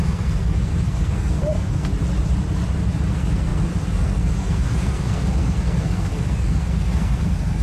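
Ro-ro ferry under way at sea: a loud, steady low rumble with wind buffeting the microphone.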